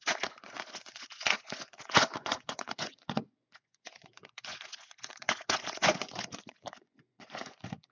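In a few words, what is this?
card pack wrapper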